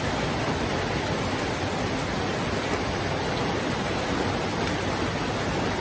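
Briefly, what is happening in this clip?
Heavy rain falling steadily: an even, unbroken hiss of downpour.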